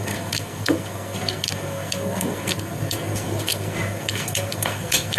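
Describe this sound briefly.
Irregular sharp clicks and small knocks of a refrigerator compressor's plastic start relay and overload protector being handled at the compressor's terminal pins, over a steady low hum.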